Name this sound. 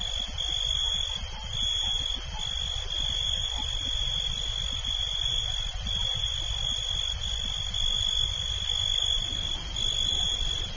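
tone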